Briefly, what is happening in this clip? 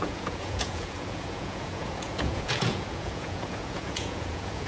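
Gloved hands working on the top of a BMW N54 engine: scattered light clicks and knocks of parts being handled.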